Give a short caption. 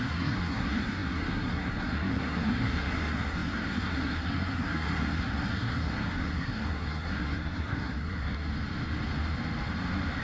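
Enduro dirt bike engine running under way along a gravel track, steady with small rises and falls in pitch as the throttle changes, over a heavy low rumble of wind on the bike-mounted camera.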